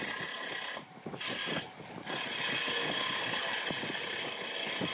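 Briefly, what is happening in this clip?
Turning chisel cutting a spinning wood blank on a wood lathe: a harsh, rasping scrape of shavings peeling off, broken by many short gaps as the tool comes off the wood.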